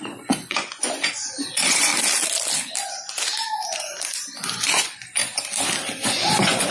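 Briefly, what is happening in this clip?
Rustling, scraping and clicking of a cardboard box, foam packing and plastic camera parts being handled during unpacking.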